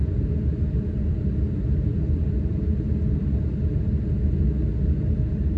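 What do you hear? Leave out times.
Steady low rumble inside the cabin of a Boeing 737-900 taxiing, its CFM56 engines running at low power.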